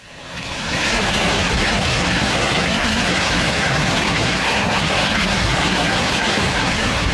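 A small rocky burn running below the hammock: steady babbling stream water that fades in during the first second and then holds even.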